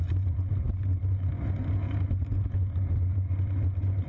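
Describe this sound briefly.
Steady, loud rumble of a bicycle riding over wet city streets, picked up by a GoPro Hero 2 mounted on the seat post: wind and road vibration with a constant low hum, with city traffic around.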